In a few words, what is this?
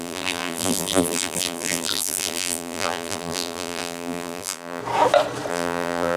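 washing vegetables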